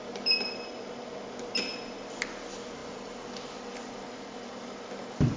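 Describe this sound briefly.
Nd:YAG laser machine humming steadily.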